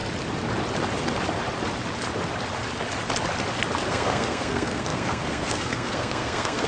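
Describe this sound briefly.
Sea surf breaking and washing in around a pier's pilings, a steady rushing noise, with wind buffeting the microphone.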